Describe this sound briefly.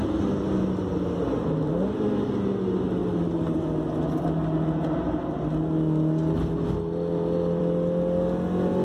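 Mazda MX-5 Miata's 1.6-litre four-cylinder engine under hard track driving, heard from inside the cabin, held at high, fairly steady revs with wind and tyre noise.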